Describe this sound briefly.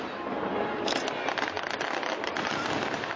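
Aerial fireworks bursting overhead.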